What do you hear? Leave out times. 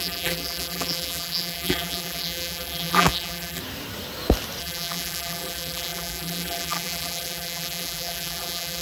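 A few sharp thumps of a football being kicked and landing on hard dry ground.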